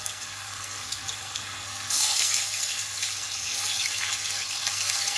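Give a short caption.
Potatoes frying in hot oil, half-cooked for maqlooba.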